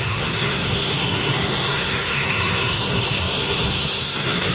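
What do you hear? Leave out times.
English Electric Lightning's twin Rolls-Royce Avon turbojets running at low power as the jet begins to taxi: a loud, steady jet whine with several high whistling tones.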